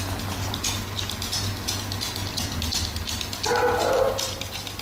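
A four-week-old Shiba Inu puppy gives one short, high yip about four seconds in, over light clicking of claws on the wooden floor.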